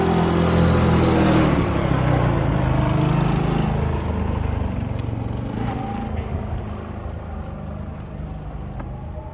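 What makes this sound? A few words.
vehicle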